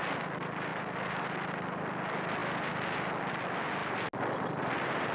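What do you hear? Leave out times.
Small motorcycle running steadily along a rough gravel road, its engine hum under heavy wind noise on the microphone.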